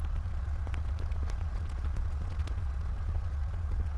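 A heavy diesel engine idling with a steady low rumble, with scattered sharp ticks and crackles over it.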